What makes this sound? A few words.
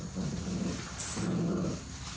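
puppy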